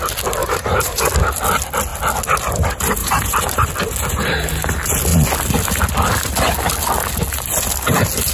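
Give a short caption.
Two large dogs play-fighting on gravel, panting, with paws scuffing the stones.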